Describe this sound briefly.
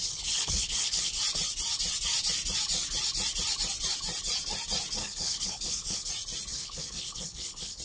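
Kai Shun Gold chef knife's steel blade being stroked back and forth across the wet 1000-grit side of a Kai combination whetstone: a rapid, steady scraping rub.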